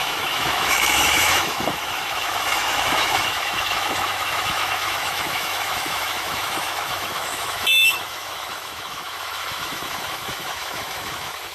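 Farm tractor's diesel engine running under load while packing chopped silage. It revs up briefly about half a second in, then runs steadily at lower revs. A short, shrill tone sounds once about seven and a half seconds in.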